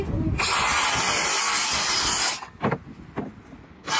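Power saw cutting through lumber: one cut of about two seconds that stops abruptly, a sharp knock shortly after, and a second cut starting near the end.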